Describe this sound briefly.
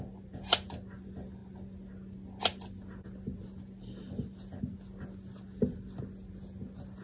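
Scissors snipping through a Shih Tzu's long hair.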